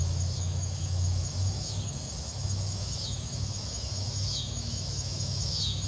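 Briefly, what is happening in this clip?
Steady chorus of insects on a riverbank.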